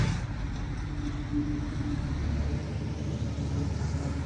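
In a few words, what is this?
vehicle engine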